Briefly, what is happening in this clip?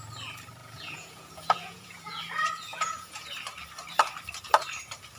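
Birds chirping over and over in short falling calls.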